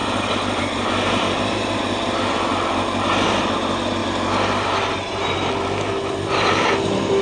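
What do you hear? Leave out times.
Motorcycle engine idling steadily.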